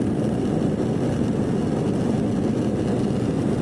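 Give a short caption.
Jet airliner's engines at takeoff thrust heard from inside the cabin during the takeoff roll: a loud, steady low rumble that holds level throughout.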